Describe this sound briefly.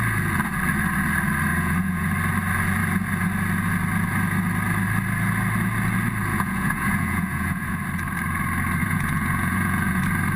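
Motorcycle engine running steadily under way, picked up by a camera mounted on the bike.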